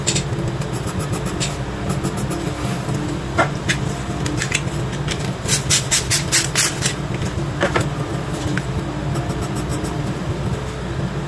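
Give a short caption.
Graphite pencil scratching on sketchbook paper in short hatching strokes.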